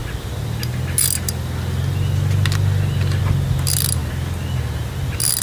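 Ratchet wrench clicking in four short bursts about a second and a half apart, over a low steady hum.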